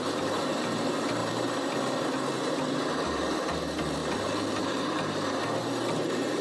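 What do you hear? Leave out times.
Gas torch burning with a steady rush of flame, heating fine silver in a crucible to melt it for casting.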